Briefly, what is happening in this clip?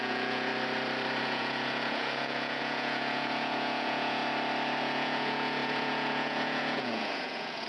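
Sterndrive motorboat engine running steadily under way.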